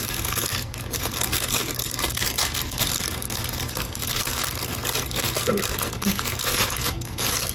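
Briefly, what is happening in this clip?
Thin clear plastic crinkling and rustling as it is handled and pulled apart. It comes in bouts through the last two-thirds.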